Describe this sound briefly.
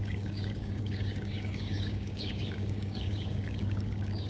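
Steady trickling, pouring water.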